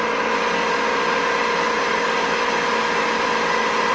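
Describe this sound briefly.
Metal lathe running at speed with a steady whine, spinning an annealed copper tube against a former to flare it into a horn bell.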